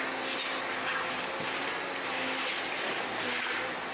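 Liebherr R926 compact excavator's diesel engine running steadily under hydraulic load, with several short high-pitched scraping sounds as the tiltrotator bucket works the slope surface.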